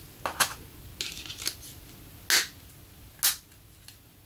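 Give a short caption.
Small plastic clicks and handling as a battery is pressed into a Nokia 5300 mobile phone and its plastic parts are fitted together.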